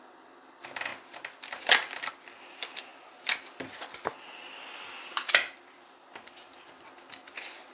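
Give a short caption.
Tarot cards being handled on a table.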